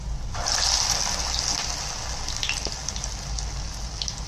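Urad dal vadai frying in hot oil: a steady sizzle with scattered crackles, swelling suddenly about half a second in.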